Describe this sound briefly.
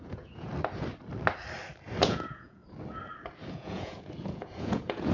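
Chalk scratching and tapping on a blackboard as a letter is written and boxed in, with a few sharp clicks.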